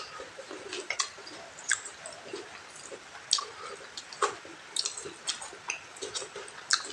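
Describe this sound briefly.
Close-up eating by hand: mouth chewing and lip smacks, with wet squelching of fingers mixing rice into gravy.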